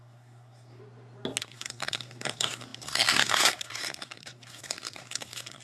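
Plastic-foil wrapper of a hockey card pack crinkling as it is torn open, starting about a second in and loudest around the middle, then cards being handled.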